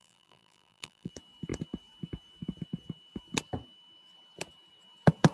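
Stylus tapping and clicking on a tablet screen while handwriting, a scatter of quick taps that ends in three louder clicks close together near the end. A faint steady high whine runs underneath and stops with the last click.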